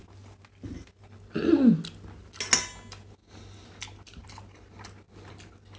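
Eating by hand from steel plates: rice being mixed and chewed, with many small clicks. A short voiced sound comes about one and a half seconds in, and a sharp clink of tableware that rings briefly comes about two and a half seconds in.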